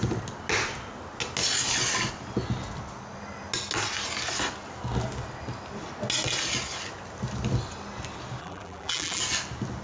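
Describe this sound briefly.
Metal spatula scraping across a metal roasting pan and clinking against its rim as it turns and spreads parboiled potato chips coated in oil.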